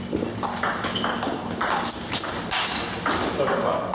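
A table tennis rally: the celluloid ball clicks sharply back and forth off the rubber-faced rackets and the table top in quick succession. Brief high squeaks come in the middle of the rally.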